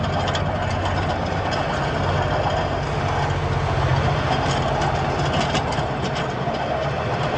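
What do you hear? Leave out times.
Miniature railway locomotive's engine running steadily as the train rolls along the small-gauge track, with scattered clicks from the wheels on the rails.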